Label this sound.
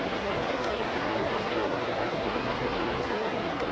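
stream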